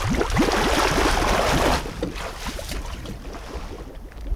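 Wooden rowboat hull scraping and grinding over stones and seaweed as it is shoved off the shore. The scraping ends in a loud burst about one and a half seconds in, and a quieter background follows.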